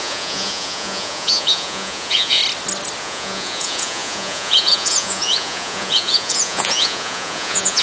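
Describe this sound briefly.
Wild birds chirping and singing in short, scattered calls over a steady outdoor background hiss.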